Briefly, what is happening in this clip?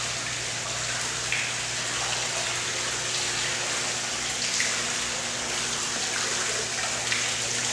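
Steady hiss of background noise, with a faint low hum underneath and a few light ticks.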